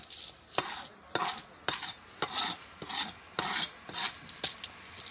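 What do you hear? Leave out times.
A blade scraping the scales off a large fish on a wooden chopping block.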